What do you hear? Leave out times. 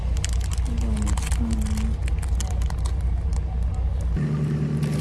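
Coach cabin noise: a steady low rumble of the bus's engine and road, with crinkling snack wrappers and a leather bag being rummaged.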